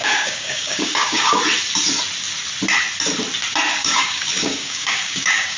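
Spatula stirring and tossing carrot strips, bell pepper and ginger in a hot wok, the vegetables sizzling in oil. Short scraping strokes come irregularly, about two a second, over a steady sizzle.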